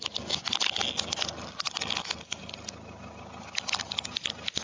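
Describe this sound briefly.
A car engine idling with a steady low hum while its tyre rolls over hard plastic toys, crushing them with bursts of crackling and crunching.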